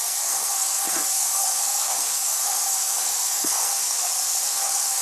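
Airless paint sprayer's gun spraying emulsion paint: a loud, steady hiss that cuts off just before the end.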